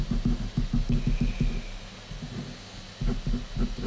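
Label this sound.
pen strokes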